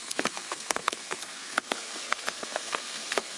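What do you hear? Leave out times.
Heavy rain falling on a plastic tarp and surrounding leaves: a steady hiss dotted with many sharp drop strikes.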